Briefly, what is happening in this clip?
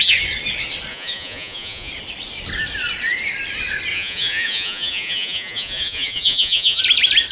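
Birdsong: many small birds chirping.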